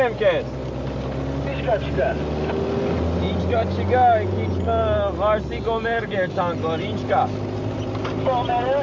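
A vehicle's engine drones steadily, heard from inside the cabin, its low note easing about six seconds in. Over it, men chant a short call again and again.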